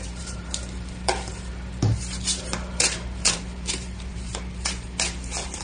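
Tarot deck being shuffled by hand, the cards making short, crisp strokes about twice a second, over a low steady hum.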